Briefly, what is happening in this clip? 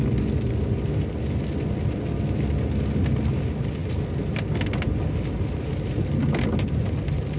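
Steady low rumble inside a moving car on rain-wet roads, from the engine and the tyres on wet tarmac, with rain falling on the car.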